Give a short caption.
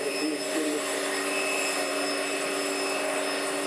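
Steady jet whine and hum of an Airbus A320-200 during pushback: several held tones with a high whistle above them, even throughout.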